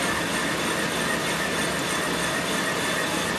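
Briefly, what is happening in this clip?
Metal lathe running, turning the steel spindle end of a truck's rear axle housing as it is machined for new threads. There is a steady grinding machine noise with a thin, high, steady whine over it.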